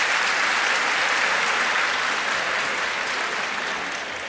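Audience applauding, strongest in the first two seconds and slowly fading toward the end.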